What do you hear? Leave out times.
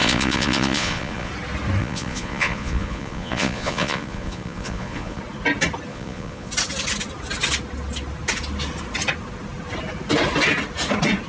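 Aluminium foil crinkling and crackling in scattered short bursts as foil-wrapped food is unwrapped on a plate.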